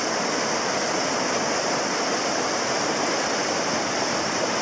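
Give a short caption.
Steady rushing of a muddy glacial river, an even unbroken roar of water that starts and cuts off abruptly.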